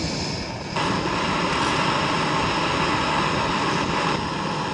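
Small canister gas stove burning with a steady hiss and low rumble, suddenly much louder about a second in as the burner flares up.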